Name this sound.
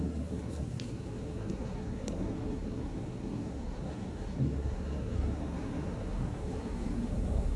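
rumble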